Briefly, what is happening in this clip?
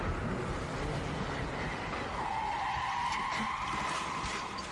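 Brick chimney collapsing.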